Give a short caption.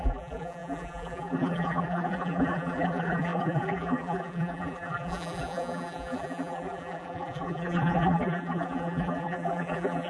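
Scuba diver's regulator breathing heard underwater.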